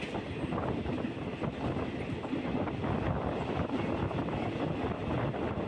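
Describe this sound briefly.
Passenger train running along the track: steady rumble and clatter of the wheels on the rails, heard from inside a moving carriage.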